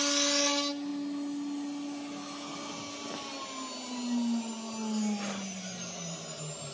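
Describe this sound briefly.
CNC router's automatic-tool-change spindle running with a steady high whine.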